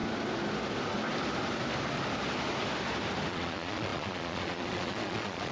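Steady rushing of river rapids around a round ride raft: an even, unbroken hiss of water.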